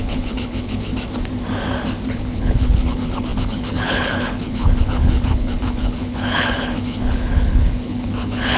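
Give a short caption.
Black colour pencil shading on paper: runs of quick back-and-forth scratching strokes as an area is filled in solid, over a steady low hum.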